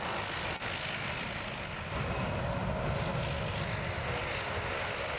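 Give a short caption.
Airbus A330-243's two Rolls-Royce Trent 772B turbofans running at full takeoff thrust as the airliner rolls, lifts off and climbs away.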